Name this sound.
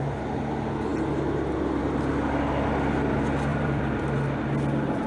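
truck engine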